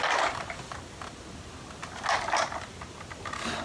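Short rustling and scraping as a plastic foot spa and its packaging are handled: a burst near the start, two quick ones about two seconds in, and a fainter one near the end.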